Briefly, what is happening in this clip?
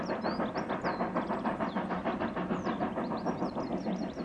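Steam locomotive hauling a train of coaches, its exhaust beating rapidly and steadily.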